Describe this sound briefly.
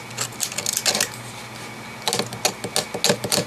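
Paper being picked at with a craft knife and peeled up from a glued page.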